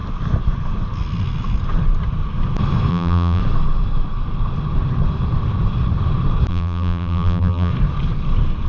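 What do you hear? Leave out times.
Wind buffeting the microphone over the rumble and crunch of mountain-bike tyres rolling on a gravel track.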